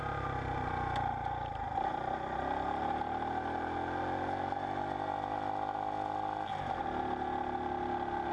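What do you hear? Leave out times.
Honda SL90's small single-cylinder four-stroke engine running under way.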